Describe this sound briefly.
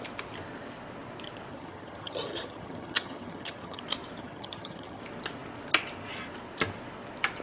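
A person eating quietly.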